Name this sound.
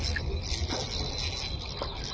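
fishing reel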